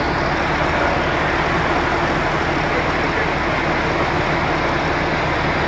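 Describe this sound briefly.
Fire engine's diesel engine running steadily, a low even hum under a constant rushing noise.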